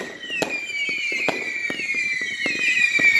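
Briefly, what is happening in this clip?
Fireworks firing volley after volley of whistling shots.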